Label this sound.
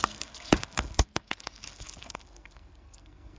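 car tyre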